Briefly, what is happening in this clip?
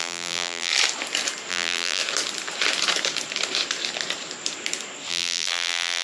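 Foil letter balloon crinkling and rustling with scattered crackles as a drinking straw is worked into its valve.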